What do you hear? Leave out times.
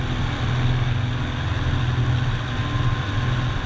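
Single-engine piston airplane's engine and propeller running at takeoff power through the takeoff roll and climb-out.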